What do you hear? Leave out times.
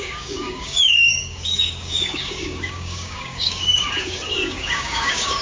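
Birds chirping and calling over a steady low background din.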